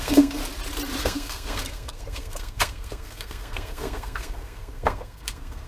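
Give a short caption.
Shuffling, scraping and irregular knocks of a person crawling through a low, narrow tunnel.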